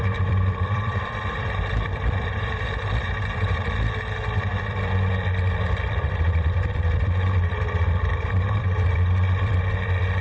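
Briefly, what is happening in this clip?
Racing go-kart two-stroke engines running steadily, with slight rises and falls in pitch.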